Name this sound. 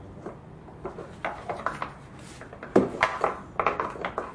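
headlight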